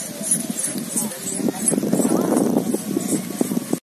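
Khillari bull's hooves pounding on soft ploughed soil as it gallops, a quick run of knocks, with people shouting over it. The sound cuts off suddenly at the end.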